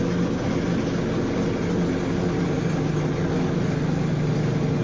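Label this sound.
engine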